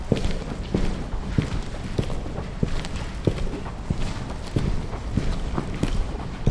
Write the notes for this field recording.
walk inside the tunel, former railway tunel, recently open for bikers and walkers.